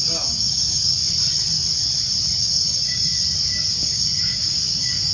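Continuous high-pitched insect chorus, steady throughout, over a low, even rumble.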